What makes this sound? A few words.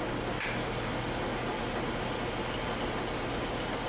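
milling machine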